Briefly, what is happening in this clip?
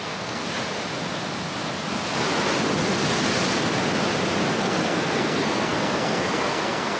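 Sea surf washing on the shore.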